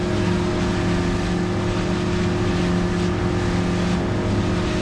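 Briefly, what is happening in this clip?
Engine droning at a steady, unchanging speed, an even hum that holds throughout.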